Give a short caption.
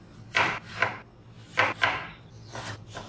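Chef's knife cutting potatoes on a wooden chopping board: about a dozen sharp, unevenly spaced chops and slices.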